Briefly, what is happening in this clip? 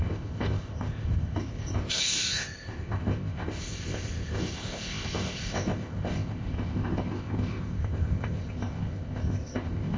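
Freight train of covered hopper cars rolling past: a steady low rumble with wheels clicking over the rail, broken by several brief high-pitched wheel squeals.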